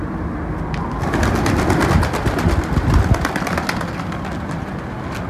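A flock of domestic pigeons taking off together: a dense flurry of wingbeats and wing claps starting about a second in, lasting about three seconds, then fading as the birds climb away.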